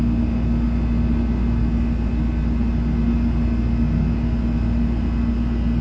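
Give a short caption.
A steady low hum with one constant pitched tone and a deep rumble beneath it, unchanging, with faint hiss above.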